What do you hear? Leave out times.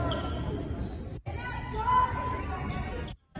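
A basketball being dribbled on a hardwood gym floor, with voices of players and spectators in the echoing gym.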